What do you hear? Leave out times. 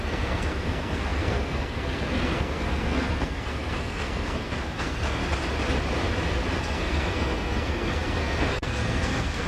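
Freight train passing behind two diesel locomotives: a steady low engine drone under a continuous rolling rumble of wheels on rail. Irregular faint clicks as the cars' wheels cross rail joints.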